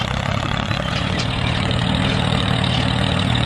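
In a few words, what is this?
tractor engine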